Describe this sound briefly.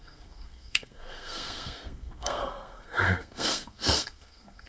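Close-up eating sounds of spicy noodles: slurping and chewing with sharp sniffs and breaths through the nose, and a few short clicks.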